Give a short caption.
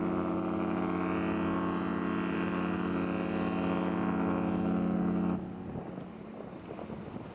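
Celebrity cruise ship Constellation's horn sounding two long, deep, steady blasts as the ship departs.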